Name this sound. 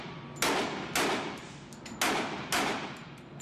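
gunshot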